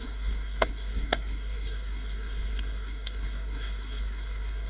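A few short, sharp clicks, the two loudest close together about a second in and fainter ones later, over a steady low electrical hum.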